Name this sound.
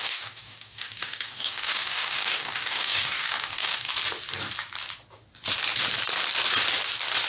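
plastic bag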